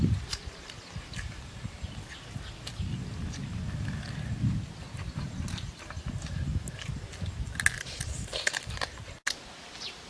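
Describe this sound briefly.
People eating rice with their hands: wet chewing and lip-smacking.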